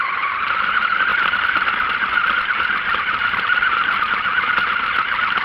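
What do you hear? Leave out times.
Radio-controlled toy car driving in circles over gravelly sand, heard from a camera riding on it: a steady, loud running noise of the motor and tyres on grit.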